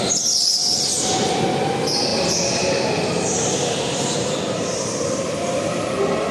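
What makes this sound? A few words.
go-kart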